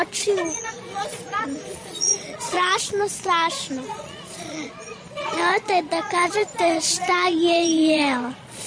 Zemun, (Children's poem) Belgrade - Decija pesmica (Childern's poem)